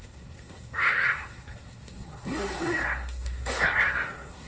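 A dog vocalising in three short sounds, the last two wavering up and down in pitch like whines.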